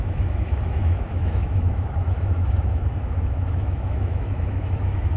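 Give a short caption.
Steady low rumble of wind buffeting the microphone, with a fainter wash of noise above it.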